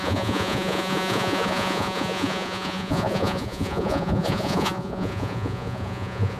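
Truck driving up a rough, overgrown bush trail: engine running under a dense wash of noise, with a cluster of sharp knocks and rattles in the middle, most likely brush scraping along the body and the truck jolting over the track. For the last couple of seconds a steady low engine drone comes through.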